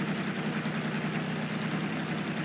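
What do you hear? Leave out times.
Desert Aircraft DA-100 100cc twin-cylinder two-stroke model-aircraft engine on its first test run after repair.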